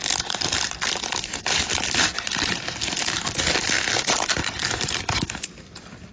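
Foil wrapper of a 2017 Panini Diamond Kings baseball card pack being torn open and crinkled in the hands: a dense crackling that stops about five and a half seconds in.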